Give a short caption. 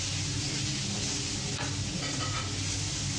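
Chicken strips with onions and peppers sizzling on a cast-iron griddle pan over a gas burner, with a steady low hum beneath.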